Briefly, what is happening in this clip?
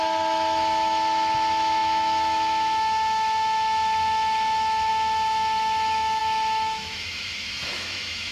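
Homemade wind instrument of plastic tubing and air bladders.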